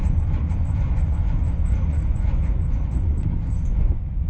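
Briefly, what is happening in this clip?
Semi-trailer landing gear being cranked by hand: a few knocks.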